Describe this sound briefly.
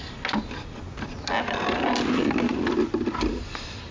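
Slatted walnut-and-oak wooden folding table being unfolded and set up: a string of sharp wooden clacks and knocks, with rustling and scraping between them.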